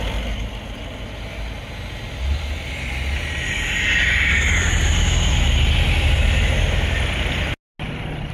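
Cars driving past on a road, engine rumble and tyre noise; one passes close, loudest in the second half, and the sound breaks off briefly near the end before the traffic goes on.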